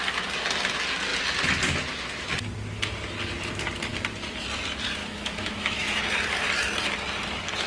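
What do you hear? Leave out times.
HO scale model train running on sectional track: a steady rattle of metal wheels with many small clicks over the rail joints.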